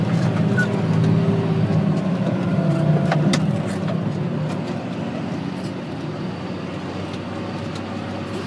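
John Deere tractor's diesel engine running steadily under load, heard from inside the cab, while it pulls a Simba X-Press disc cultivator through soil. The engine sound eases off a little about halfway through, with a few light rattles and clicks from the cab.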